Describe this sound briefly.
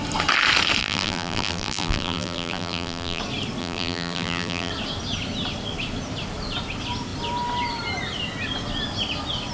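Small birds chirp and twitter without pause.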